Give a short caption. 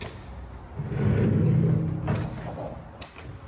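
A wheelbarrow load of potatoes rumbling and tumbling out of the tipped tray onto grass, in two pours.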